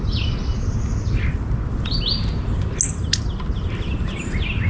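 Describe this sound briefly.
Wild birds calling: a mix of chirps and short rapid trills.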